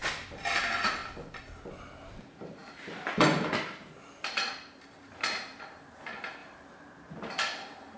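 A series of separate metallic knocks and clanks, about one every second or two, the loudest about three and a half seconds in, from a car's fuel tank and the jack under it as the tank is raised into place.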